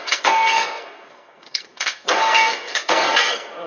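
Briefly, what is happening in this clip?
Gunshots in fast strings, each hit answered by the ringing clang of steel plate targets that hangs on after the shots. There are three bursts with pauses between.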